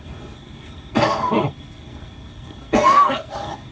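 A man coughing twice, the two coughs about two seconds apart, the second one longer.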